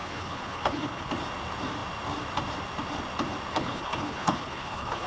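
A handful of faint, irregular clicks and scrapes as a plastic welding iron's tip is pushed and worked against aluminum screen mesh, melting it into the canoe's plastic hull, over a steady low hiss.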